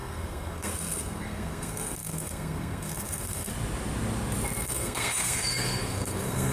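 Metal hand tools clinking and knocking against a car engine and transaxle that are being taken apart, with one sharp metallic knock about four and a half seconds in.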